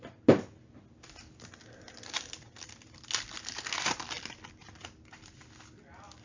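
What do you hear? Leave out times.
Foil trading-card pack wrappers being torn open and crinkled, in irregular rustling spells.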